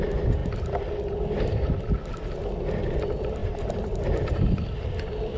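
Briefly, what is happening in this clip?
Cyclocross bike riding fast over a rutted dirt track: tyres rolling on the dirt, wind buffeting the microphone, and scattered knocks and rattles from the bike over bumps, with a steady hum running through.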